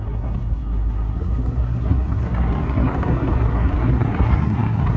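Wind buffeting the microphone and water rushing past a moving boat, over a low motor drone; the rush grows gradually louder.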